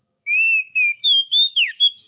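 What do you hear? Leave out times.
Oriental magpie-robin singing.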